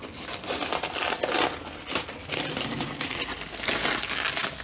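Plastic bag crinkling and crackling as it is pulled open and peeled off by hand, in a run of irregular crackles.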